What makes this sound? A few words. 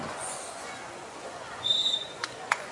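whistle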